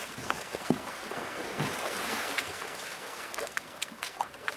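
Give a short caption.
Water rushing and splashing against a small boat's hull as it moves, with several dull knocks or thumps.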